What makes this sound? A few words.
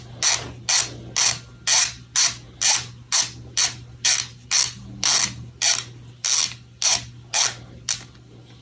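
ratchet wrench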